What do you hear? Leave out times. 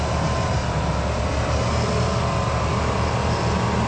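Off-road 4x4 engine working under load through mud.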